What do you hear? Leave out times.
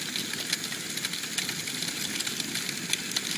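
Burning cardboard box crackling, with irregular sharp crackles and pops over a steady hiss.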